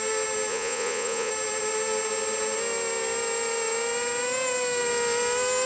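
Four brushless motors and propellers of a small FPV quadcopter whining in flight, picked up by a camera mounted on the quad. The pitch wavers as the throttle changes, splitting into several separate pitches about halfway through as the motors run at different speeds, then rising slightly near the end.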